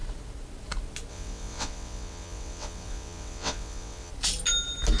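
Baseball trading cards handled and sorted by hand: a few light, separate clicks and ticks of card edges, with a sharper snap about five seconds in.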